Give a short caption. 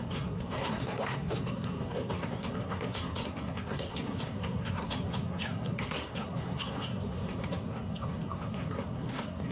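Eating sounds: utensils clicking against paper noodle cups, chewing and slurping, with a steady low hum underneath.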